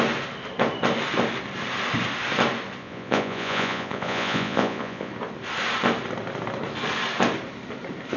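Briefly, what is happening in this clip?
Fireworks going off repeatedly: a dense run of sharp bangs.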